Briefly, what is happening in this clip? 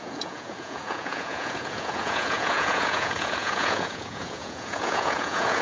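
Skis sliding and scraping over groomed, packed snow during a downhill run, mixed with wind rush on the microphone.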